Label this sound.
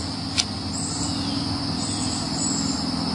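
insects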